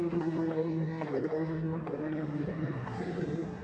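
Welsh Cob stallion whinnying, with a few hoof knocks on the ground.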